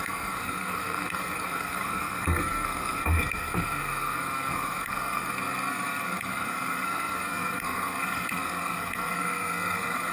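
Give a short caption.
Vintage Oh Boy! Oberto unlimited hydroplane's engine being started, heard from onboard.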